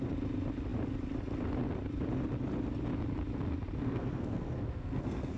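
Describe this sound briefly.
Motorcycle engine running steadily on the move, with the engine note easing off briefly a few times, over steady wind and road noise.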